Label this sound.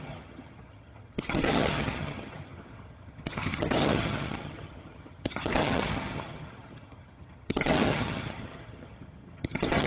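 firework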